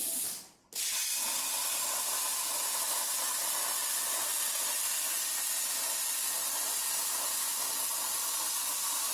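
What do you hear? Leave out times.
Hypertherm Powermax 1250 air-plasma torch on a CNC table cutting 1/8-inch mild steel, with a steady loud hiss.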